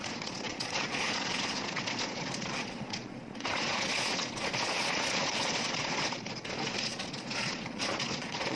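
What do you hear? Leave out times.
Clear plastic packaging bag crinkling and rustling as hands pull it off a printer, in irregular spells with short pauses.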